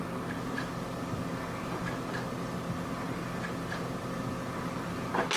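Steady low hum and room noise, with faint short ticks that come in pairs about every second and a half. A sharp, loud click comes just before the end.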